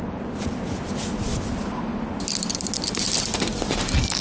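A steady, hissy background with a low hum, then from about two and a half seconds in, quick rustling and scraping as a rock-climbing shoe is pulled onto a foot.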